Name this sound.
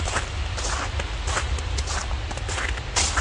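footsteps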